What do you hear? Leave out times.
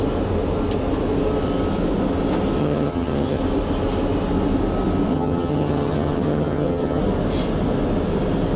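Steady low rumble of an airliner's cabin noise in flight, heard inside the aircraft lavatory.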